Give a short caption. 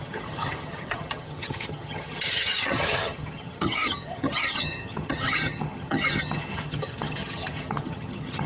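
Garlic being prepared with a broad-bladed knife on a wooden board: crackling papery skins as the bulb is broken apart.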